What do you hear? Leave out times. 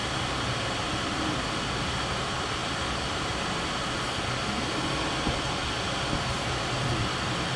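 Steady background noise: an even hiss with a low hum underneath, unchanging throughout.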